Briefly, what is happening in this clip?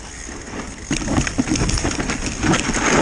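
Mountain bike rolling down a snowy trail: tyre noise and the bike rattling and clattering over bumps.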